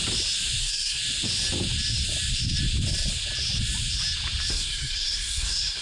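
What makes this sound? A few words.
insects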